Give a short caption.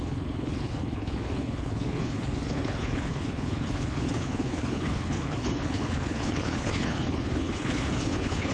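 450cc four-stroke motocross bike's engine heard from on board while racing, its pitch rising and falling as the rider works the throttle.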